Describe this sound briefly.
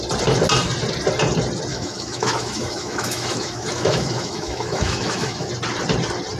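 Steady hiss from a pot of tomatoes cooking on a gas stove, while shredded cabbage is scraped from a plastic bowl into it with a spatula. A few scrapes and knocks stand out.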